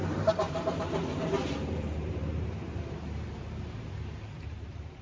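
A motor vehicle's engine running with a steady low hum, fading away over the last few seconds.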